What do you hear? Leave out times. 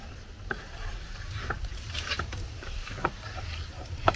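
Knocks and clinks of a glass mixing bowl and kitchen utensils being handled on a table as dough is scraped out by hand.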